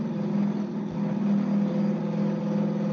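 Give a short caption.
A square carbide cutter cutting into the face of a wooden blank spinning on a wood lathe.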